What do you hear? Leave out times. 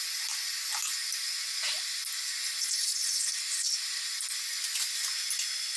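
Scattered light clicks of a plastic syringe being handled over a homemade aluminium-can alcohol stove.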